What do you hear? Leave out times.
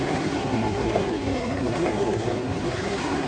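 Freight train passing close by, its steel wheels rolling and clattering over the rails.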